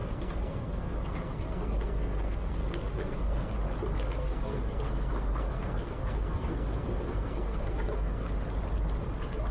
Ein Tag an meinem Fenster - 2020-03-24